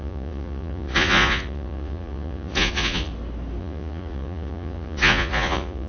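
Plastic toy cookware and play food clattering as a child rummages in a toy play kitchen, in four short rattling bursts a second or two apart.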